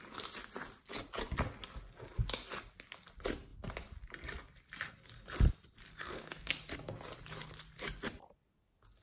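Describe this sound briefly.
Hands kneading, squeezing and stretching a large mass of glossy slime mixed with small foam beads, making irregular sticky crackles and squelches.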